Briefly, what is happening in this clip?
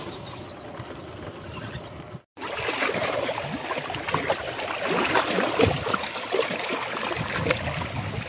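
Wind rushing over the microphone.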